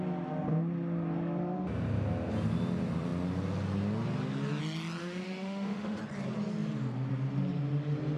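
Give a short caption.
Ford Fiesta rallycross cars' engines revving hard, their pitch climbing and dropping with gear changes.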